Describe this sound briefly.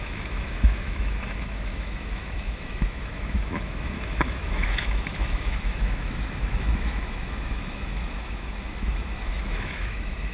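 Wind buffeting a camera microphone on a parasail harness high in the air: a steady low rumble, with a couple of faint knocks.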